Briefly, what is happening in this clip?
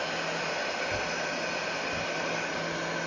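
Electric heat gun running steadily, its fan blowing hot air with an even hum.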